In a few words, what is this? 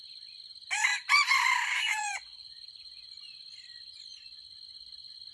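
rooster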